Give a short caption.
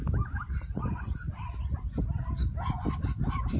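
Herd of plains zebras calling over one another: many short, repeated barking calls that rise and fall in pitch, coming thick and fast, over a steady low rumble.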